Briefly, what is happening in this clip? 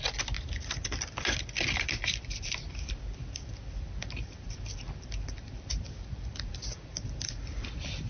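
Paper CD booklet and obi strip rustling as they are handled in a plastic jewel case, in short bursts.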